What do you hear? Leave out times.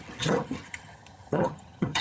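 Pine blocks and hand tools being handled on a wooden workbench: irregular knocks and clatter as wood is set down and shifted, and a steel square and clamps are put against it.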